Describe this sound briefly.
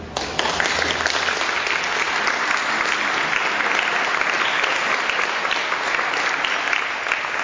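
Audience applauding.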